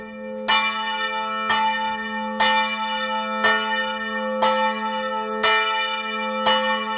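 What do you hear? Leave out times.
Large church bell swinging in its steel bell frame.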